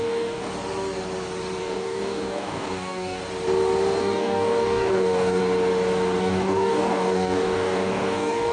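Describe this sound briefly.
Bissell PowerForce Helix Turbo upright vacuum running steadily as it is pushed over a fabric sheet, a motor whine with a rush of suction noise.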